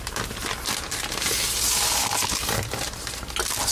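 Thin clear plastic bag crinkling and crackling as a paper catalogue is worked back into it, the crackle busiest around the middle.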